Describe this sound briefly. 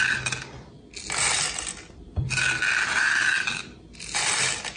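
Hard candy-coated chocolate buttons poured in several loud bursts, clattering against a plate and into the metal hopper of a hand-cranked meat grinder. Later the grinder is cranked, its screw crushing the candies with a quieter, steady rasping.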